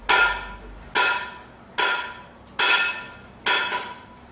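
A sharp ringing strike repeated evenly about once a second, seven times. Each strike has a bright metallic ring that fades within half a second.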